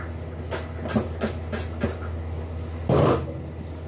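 Close noises on a phone's microphone held against the body: a few short soft rustles in the first two seconds, then one much louder thud about three seconds in, over a steady low hum.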